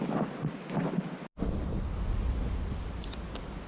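Footsteps: a few soft thuds, then, after a brief cut in the sound, a steady low rumble.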